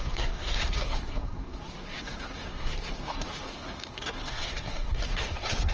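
Leafy greens (bok choy and napa cabbage) rustling and crinkling as they are packed by hand into a stainless steel pot, with scattered soft clicks, over a low rumble.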